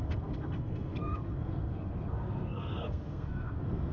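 Steady low road and engine rumble inside a car's cabin while it drives at highway speed.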